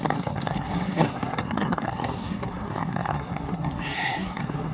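Riding noise of a bicycle on wet tarmac: a steady rush of wind on the microphone and tyre hiss, with scattered light clicks.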